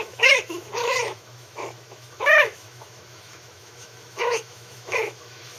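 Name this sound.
puppy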